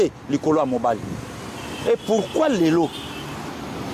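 A man speaking in short phrases with pauses, and a steady hum of road traffic underneath that is heard in the gaps.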